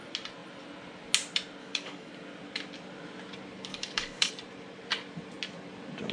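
Small metal parts clicking and tapping against a Yoshimura RS2 exhaust pipe as its mounting hardware is fitted by hand: a dozen or more irregular sharp clicks.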